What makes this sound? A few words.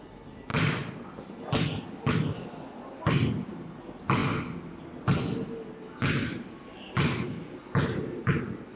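basketball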